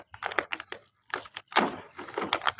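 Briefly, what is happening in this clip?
Plastic toy packaging being torn and pulled open by hand.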